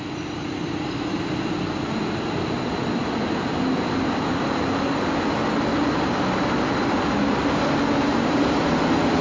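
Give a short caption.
EP07 electric locomotive pulling a train of passenger coaches out of the station and passing close by: steady running noise of the locomotive and the coach wheels on the rails, with a low hum.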